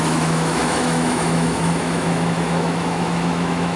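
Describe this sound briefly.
ScotRail diesel multiple unit pulling away along the platform, its underfloor diesel engines running with a steady low drone over the rumble of wheels on rail. The sound swells as the carriages pass close by.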